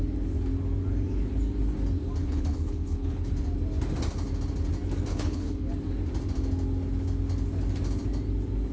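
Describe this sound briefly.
Scania N270UD Omnicity double-decker bus's five-cylinder diesel engine running under way, heard inside the upper deck as a steady drone with a low rumble. A few knocks and rattles from the bus body come through now and then.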